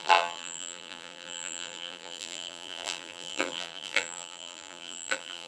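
A serving spoon stirring thick beef curry in an earthenware clay pot, knocking against the pot's rim and sides about five times, with the first knock the loudest.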